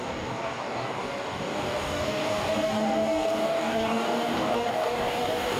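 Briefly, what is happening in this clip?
JR West limited express electric train pulling out of the platform and accelerating past.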